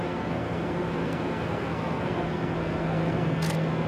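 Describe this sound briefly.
Steady drone of heavy machinery running.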